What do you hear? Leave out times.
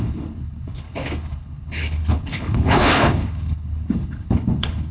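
Plastic gear selector parts and tools knocking and clacking on a workbench, with several short bursts from a DeWalt cordless impact driver backing out the housing screws.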